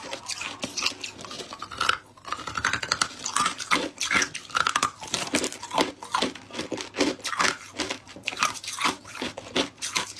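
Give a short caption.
Hard ice being bitten and chewed.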